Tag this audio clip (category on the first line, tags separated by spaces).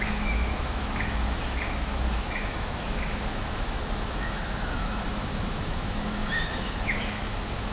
Soundscapes > Nature
modified-soundscape artistic-intervention sound-installation nature data-to-sound Dendrophone phenological-recording natural-soundscape weather-data soundscape alice-holt-forest field-recording raspberry-pi